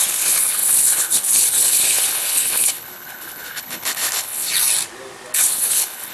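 A sheet of printer paper being torn by hand along its edge: one long, slow tear lasting about three seconds, then two short tears about a second apart.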